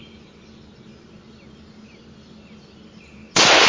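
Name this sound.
rifle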